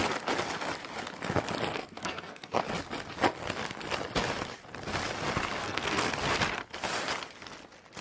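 Plastic shipping bag being crinkled and torn open by hand: a steady dense crackling, with a sharper, louder burst near the end.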